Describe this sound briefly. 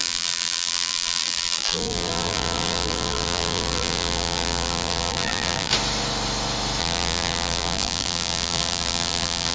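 Gravity-feed paint spray gun hissing in short bursts as its trigger is pulled and released, spraying thinned paint.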